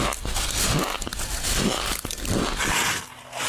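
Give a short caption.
Freezer frost being bitten and chewed: dense, continuous crunching.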